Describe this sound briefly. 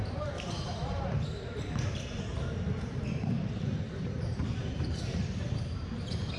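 Echoing gym ambience at a basketball game: a basketball bouncing on the hardwood floor, short high-pitched sneaker squeaks, and indistinct voices of players and spectators.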